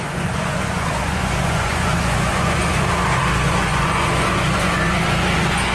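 A steady low mechanical hum with an even rushing noise over it, a little louder from about two seconds in.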